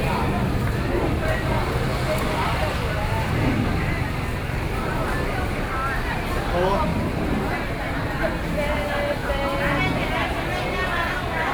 Daren Rd., Yancheng Dist. - Traditional Market
Walking through the Traditional Market